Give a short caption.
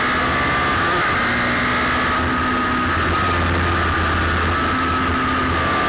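Race car powered by a Suzuki Hayabusa motorcycle inline-four, heard onboard at speed: the engine runs at high revs with a steady, high note, very loud, over a haze of wind noise.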